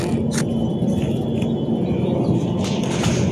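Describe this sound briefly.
Phone handling noise.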